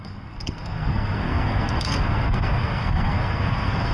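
Outdoor wind noise, a steady rushing that builds after the first second, with a sharp click about two seconds in.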